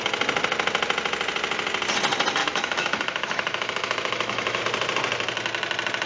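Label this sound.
hydraulic hammer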